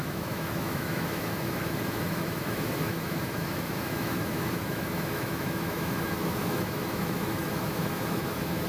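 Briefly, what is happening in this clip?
Helicopter engine and rotor noise heard from on board, loud and steady with a constant low hum.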